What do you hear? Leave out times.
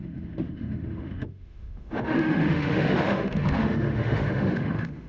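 A small die-cast toy car rolled by hand across a smooth board.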